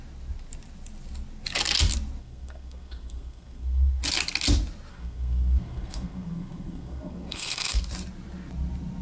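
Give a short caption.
Hands pressing balls of cookie dough flat on a parchment-lined baking tray: a series of short crinkles of parchment paper and light taps on the tray, about seven in all.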